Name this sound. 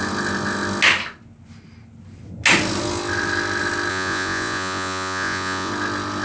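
espresso machine pump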